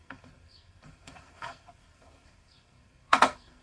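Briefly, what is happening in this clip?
Irregular light clicks and taps of hands handling plastic and metal parts inside a stripped car door.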